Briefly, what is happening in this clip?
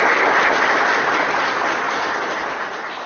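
Congregation applauding.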